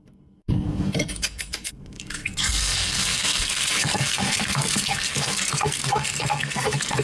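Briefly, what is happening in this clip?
Small metal toy pots and pans clinking and scraping as wooden toy food pieces are tipped in and stirred with a wooden spatula and chopsticks.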